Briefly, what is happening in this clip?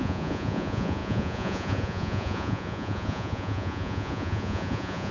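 Freight train of enclosed autorack cars rolling past: a steady rumble of steel wheels on rail, with a few short clanks of the cars.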